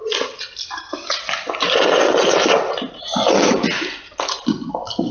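Close-miked chewing and mouth sounds of people eating smoked pork ribs and rice by hand, with two louder noisy stretches about two seconds and three and a half seconds in.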